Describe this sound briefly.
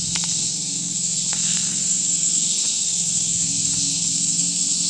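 Woodland insects droning steadily in a high, even hiss, with a few light clicks of knife and fork on a skillet.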